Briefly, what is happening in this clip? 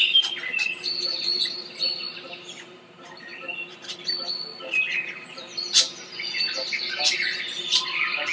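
Small woodland songbirds chirping and singing, many quick high calls overlapping.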